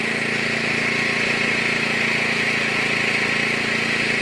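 Off-road 4x4 engine running steadily with an even, unchanging hum.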